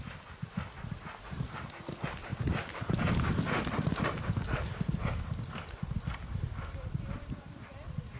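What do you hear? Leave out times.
Hoofbeats of a cantering racehorse on a soft all-weather gallop, a quick rhythm of dull strikes.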